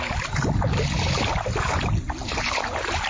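Sloshing and splashing of feet wading through shallow, muddy pond water, in uneven bursts that grow louder about half a second in, with wind rumbling on the phone's microphone.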